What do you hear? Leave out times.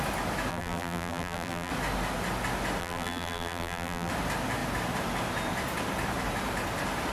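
Steady background crowd noise of a football stadium, an even murmur with no commentary over it.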